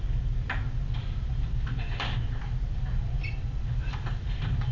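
Table tennis rally: the celluloid ball clicking off the paddles and the table in a string of sharp, unevenly spaced taps, the loudest about two seconds in, over a steady low hum.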